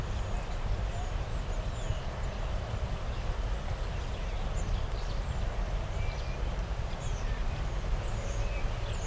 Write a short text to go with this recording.
early summer evening, a group of starlings in the distance, (Sony PCM D50, DPA4060)